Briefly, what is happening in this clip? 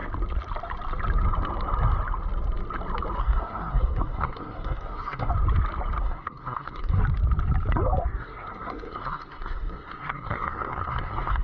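Muffled underwater water noise picked up through a waterproof camera housing as divers swim, a steady rushing rumble with scattered clicks and knocks.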